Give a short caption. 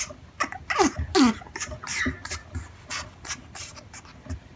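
African grey parrot chick making soft clicks and a few short downward-sliding squeaks.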